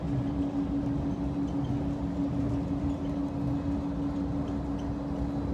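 Steady drone of airport ramp machinery, a constant hum over a low rumble that does not change.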